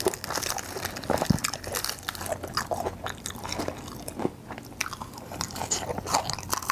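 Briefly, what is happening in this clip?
Close-miked chewing and biting of gwamegi, chewy semi-dried fish strips: a continuous run of wet smacks and small clicks from the mouth.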